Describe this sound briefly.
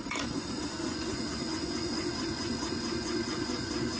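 1970s Casdon toy washing machine's small electric motor turning the drum.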